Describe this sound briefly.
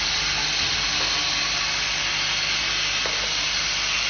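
Vibratory bowl feeder running, with small parts chattering and rattling continuously over a faint low hum. Now and then a light click or knock sounds.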